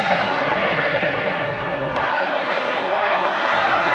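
Steady crowd noise from football supporters in a stadium, with faint chanting carried in it. A short click about halfway through.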